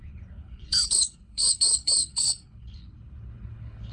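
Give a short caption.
Orange-headed thrush singing.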